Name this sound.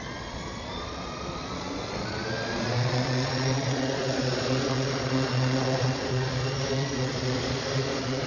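drone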